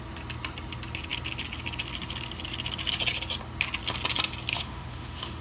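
Small plastic applesauce cup being emptied and scraped out over a stainless steel mixing bowl: a run of light clicks and taps, with a soft scraping hiss from about one and a half to three seconds in.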